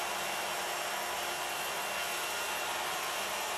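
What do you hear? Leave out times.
Stationary circular saw (table saw) running steadily while a workpiece held on end in a sliding sled is passed over the blade to cut a tenon.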